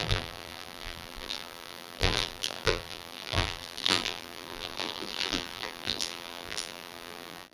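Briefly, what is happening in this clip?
Handheld camera handling and footsteps.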